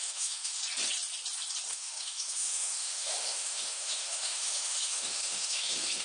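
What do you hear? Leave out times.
Pakora batter deep-frying in hot oil in a steel kadai: a steady loud sizzle with many fine crackles.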